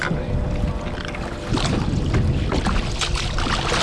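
Wind buffeting the microphone and sea water slapping against a kayak, with several short, sharp knocks and splashes as a fish is brought alongside and lifted out.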